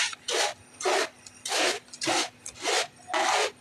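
A cat scratching and digging in freshly poured cat litter in a plastic litter box: about seven short raking strokes, roughly one every half second.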